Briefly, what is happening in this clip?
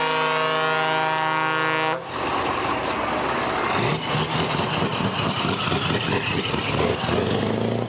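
Scania R620 truck with its V8 engine running loud as it drives past.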